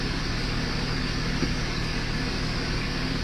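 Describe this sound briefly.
Steady low mechanical hum with a faint hiss from a running kitchen appliance.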